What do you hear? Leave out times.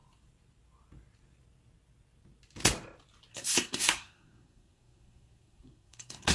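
Spring-loaded desoldering pump being cocked and fired against a circuit board, sharp snaps and clicks as it sucks solder from the legs of an exploded switching-controller IC. The snaps come in three clusters.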